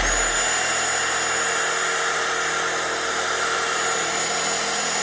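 Hand-held dual-action polisher with a black finishing foam pad running on a car's painted rear bumper, giving a steady electric-motor whine. It spins up right at the start, then holds a constant speed. This is the final refining stage of machine polishing, which takes off the haze left by cutting.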